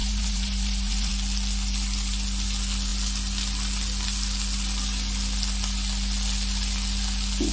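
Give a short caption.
Potatoes, onion and green capsicum sizzling in hot oil in a kadai, a steady hiss throughout.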